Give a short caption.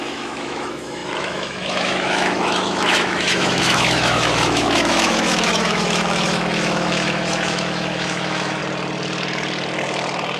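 Pitts Model 12 aerobatic biplane's nine-cylinder radial engine and propeller in flight through aerobatic maneuvers, the engine note rising and falling in pitch.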